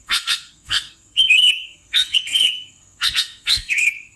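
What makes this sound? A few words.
bulbul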